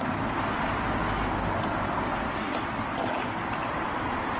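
Fingers picking and scratching at packing tape on a small cardboard box, giving a few short sharp crackles, the loudest about three seconds in. A steady background rumble of outdoor noise runs underneath.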